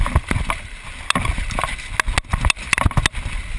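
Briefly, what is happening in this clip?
Mountain bike riding over a rough dirt trail.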